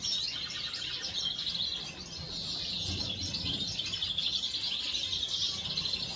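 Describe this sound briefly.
A mixed flock of small aviary finches, zebra finches among them, chirping and calling continuously over one another in a dense, high-pitched chatter.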